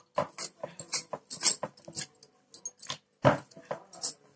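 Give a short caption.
Wooden rolling pin knocking and rolling over parotta dough on a board: a string of irregular short knocks and clatter.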